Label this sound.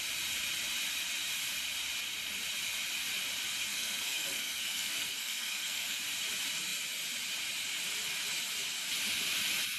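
steam locomotive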